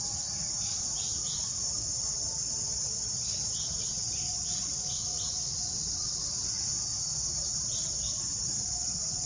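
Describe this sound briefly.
A steady, high-pitched insect chorus.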